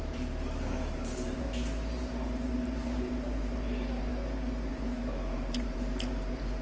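A man chewing and eating a giant sauce-soaked BBQ pork sandwich, with wet squishing sounds and a few short sharp clicks, over a steady hum in the room.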